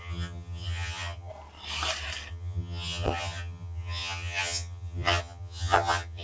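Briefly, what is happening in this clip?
Fingers rubbing and squeezing coarse bhakhri flour with oil in a plastic bowl, a faint, irregular scratchy rubbing. This is the stage of rubbing the oil shortening into the flour before the dough is kneaded.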